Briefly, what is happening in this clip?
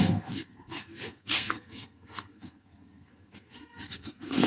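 Corrugated sheet-metal gate being unbolted and swung open.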